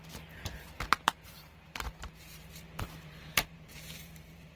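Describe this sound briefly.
Plastic Blu-ray case being handled: scattered sharp clicks and knocks.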